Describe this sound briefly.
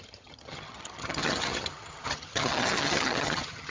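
Mountain bike tyres rolling and skidding over loose, dry dirt and rock: several passes, each a swell of gravelly crunching with clicks and rattles.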